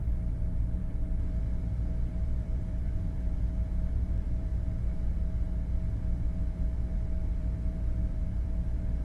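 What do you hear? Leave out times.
Steady low background hum with a faint, even mid-pitched tone held throughout; nothing starts or stops.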